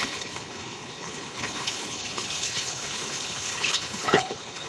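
Footsteps on a forest dirt path and leaves brushing and rustling against the walker, with scattered small crackles and a short, louder pitched sound about three and a half seconds in. The sound cuts out for a moment near the end.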